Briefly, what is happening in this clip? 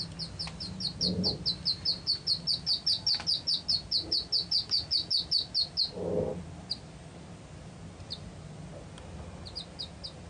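Ducklings peeping.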